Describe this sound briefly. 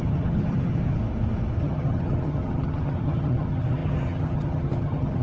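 Steady low rumble of a car heard from inside the cabin.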